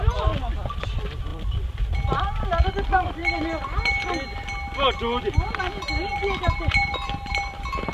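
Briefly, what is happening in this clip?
Pack horses walking up a dirt mountain trail with scattered hoof knocks, over wind and handling rumble on a phone camera carried in the saddle. Voices are heard faintly throughout.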